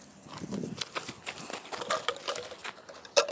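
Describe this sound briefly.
Irregular crunching and sharp clicks of close handling noise: plastic bottles and straw being arranged by hand and feet shifting on dry, cloddy soil.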